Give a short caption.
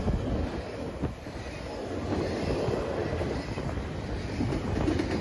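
Double-stack intermodal freight train's well cars rolling past close by, steel wheels clattering over the rail joints.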